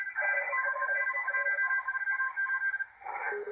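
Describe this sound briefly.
Many Morse code (CW) signals from a 40-metre amateur-band pileup, heard through a Malachite DSP SDR receiver: overlapping on-off beeps at several different pitches over band hiss, many stations keying at once.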